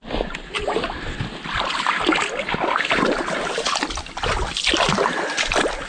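Water splashing and sloshing in a shallow creek, a quick irregular run of splashes with a few sharper knocks.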